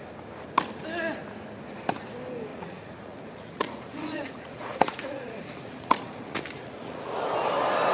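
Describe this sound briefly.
Tennis rally on a grass court.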